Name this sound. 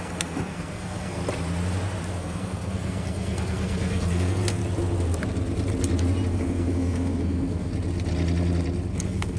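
chainsaw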